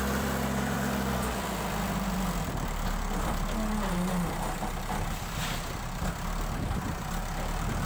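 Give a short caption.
JCB backhoe loader's diesel engine running, its pitch rising and falling again and again as the machine works its front loader bucket and manoeuvres.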